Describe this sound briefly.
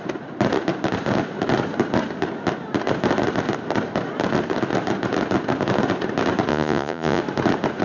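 Aerial firework shells bursting in a rapid, continuous barrage: dense overlapping bangs and crackling with no pauses.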